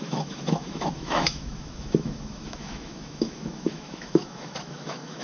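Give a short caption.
Scissors snipping through headliner fabric in short, irregular cuts.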